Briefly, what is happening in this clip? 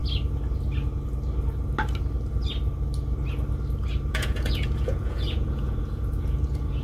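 Small birds chirping over and over, with a steady low hum beneath.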